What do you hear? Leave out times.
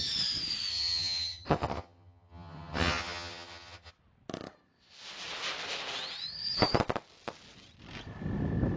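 Brothers Pyrotechnics 'Shotgun Wedding' firework firing a rapid series of shots: hissing launches and sharp cracking reports.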